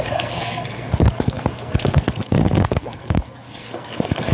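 Irregular rumbling knocks and crackles on a handheld phone's microphone, bunched through the middle, over faint water lapping against shore rocks.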